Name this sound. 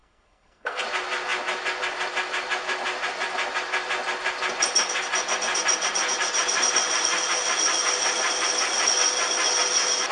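metal lathe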